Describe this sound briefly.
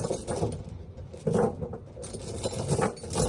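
Steel tie-down chains rattling and clinking as they are handled on a trailer deck, in irregular bursts.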